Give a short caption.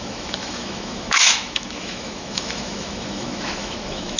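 AR-15 pistol being handled: about seven scattered metallic clicks and clacks over a faint steady hum.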